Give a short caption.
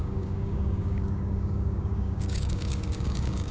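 Outboard motor idling with a steady low hum.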